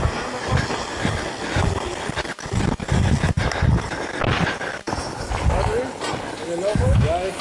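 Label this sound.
voice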